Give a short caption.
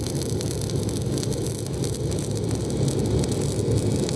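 MIG welding arc running metal-core wire, a steady dense crackle under a constant low hum.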